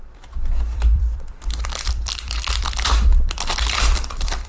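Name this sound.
foil wrapper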